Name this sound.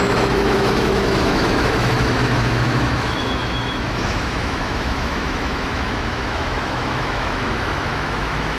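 traffic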